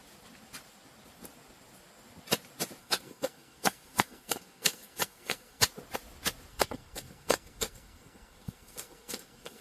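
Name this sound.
tool strikes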